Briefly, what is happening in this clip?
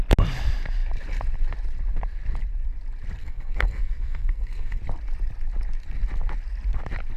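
Sea water sloshing and splashing close to a mouth-mounted GoPro as a surfer paddles a surfboard through choppy whitewater, with many short crackling splashes.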